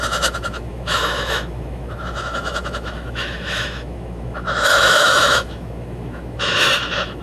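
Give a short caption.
A person panting heavily, out of breath.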